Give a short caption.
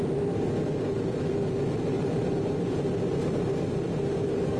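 Steady roar of a Boeing 777-300ER's GE90-115B turbofan engines heard inside the cabin during the climb after takeoff: a deep rumble with a steady whine on top.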